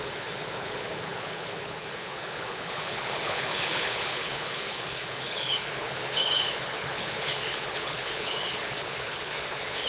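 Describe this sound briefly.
Steady outdoor background noise over a beachfront boardwalk.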